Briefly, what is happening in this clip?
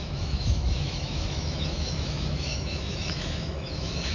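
Wind buffeting the microphone: a steady, low rumbling noise with no pauses.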